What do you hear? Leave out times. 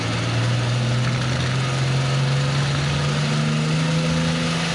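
Diesel engine of a Pro Farm pulling tractor running at the line, hooked to the sled. Its pitch climbs slowly and steadily as the revs are brought up before the pull.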